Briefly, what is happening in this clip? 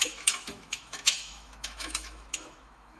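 Key and lock on a wire cage door clicking and rattling as a cat paws and bites at it.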